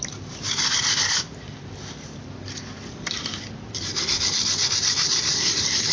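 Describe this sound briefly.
Steel wool scrubbing a wet etched PCB, scouring the black printed resist off the copper traces.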